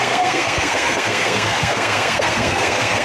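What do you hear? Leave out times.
Shallow stream of water flowing over rocks and small cascades.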